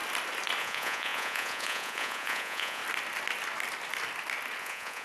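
Audience applause: many hands clapping, with sharp nearby claps standing out about three times a second. The applause dies away near the end.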